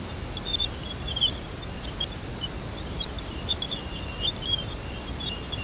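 NASA's sonification of Jupiter: electromagnetic emissions picked up by a space probe and shifted into the range of hearing. It is a steady low rumble and hiss with scattered short high chirps.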